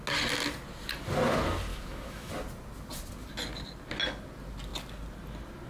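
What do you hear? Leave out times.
Clinks and taps of a spoon on a glass cup and of small plastic containers set on a table, with quiet chewing of cereal, yogurt and blueberries.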